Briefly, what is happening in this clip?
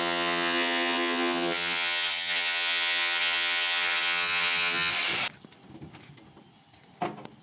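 Electric drill boring into a rendered masonry wall in two runs.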